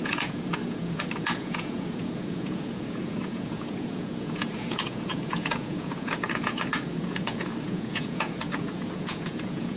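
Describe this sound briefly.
A flat screwdriver prying at the plastic back cover of an Allen-Bradley PanelView 600 Plus operator panel.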